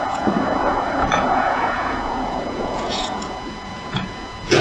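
Light clicks and knocks of Oreo cookies being handled in a ceramic dish, ending in three sharp clicks close together near the end. A faint steady electrical whine runs underneath, a fault in the recording.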